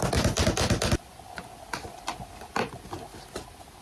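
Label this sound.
fingernail tapping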